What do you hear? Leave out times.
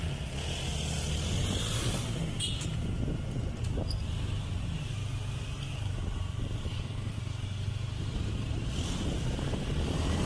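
Motorcycle engine running steadily as the bike rides along, with wind noise on the microphone.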